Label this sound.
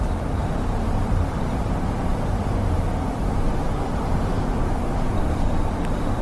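background noise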